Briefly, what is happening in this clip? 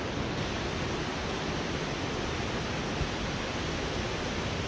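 Rushing water of a nearby waterfall and its cascading river: a steady, even noise with no break, with a few light knocks.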